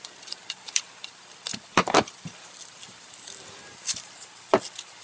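Scissors snipping tangled hair off a vacuum cleaner's brush bar. Several short, sharp snips and clicks come at irregular intervals, including two close together about one and a half seconds in and a few more near the end.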